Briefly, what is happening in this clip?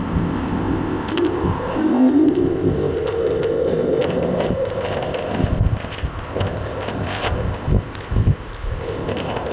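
Three-wheeled electric scooter on the move.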